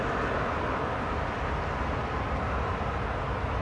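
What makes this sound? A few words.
jet engine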